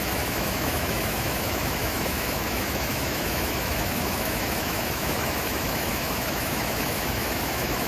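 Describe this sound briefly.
Water from a small rockwork cascade in a landscaped water feature, running and splashing steadily: an even, unbroken rush with no change throughout.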